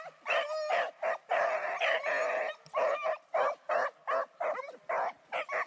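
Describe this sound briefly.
A pack of beagles barking and baying, many voices overlapping in a continuous chorus, typical of hounds running a rabbit's track.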